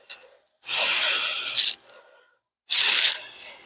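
Rubbing and scraping from steel bed-frame rails being lifted and handled: a short click just after the start, then two bursts of scraping noise, the first about a second long, the second shorter with a fading tail.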